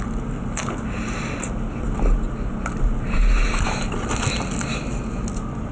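A person chewing food close to the microphone, with small clicks and a few low bumps around the middle; the loudest is a sharp knock about three and a half seconds in.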